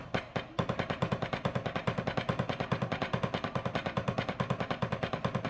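Wooden drumsticks striking a rubber practice pad in rapid, even single strokes. About half a second in they pick up into a fast, continuous stream of hits, as in a speed-building hand exercise.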